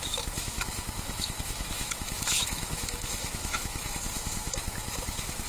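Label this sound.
clicks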